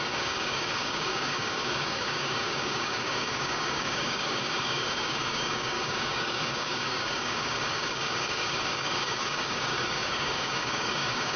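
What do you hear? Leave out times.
Steady rushing noise inside a MiG-29 fighter's cockpit in flight: airflow over the canopy mixed with the twin RD-33 turbofan engines, with a faint thin whine above it. The level holds even throughout.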